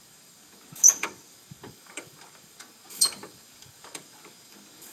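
Sharp metallic clicks and clanks of a 1926 Ford Model T's hand crank being worked: three loud ones with a brief ring, about two seconds apart, with fainter clicks between them. The engine turns over without firing.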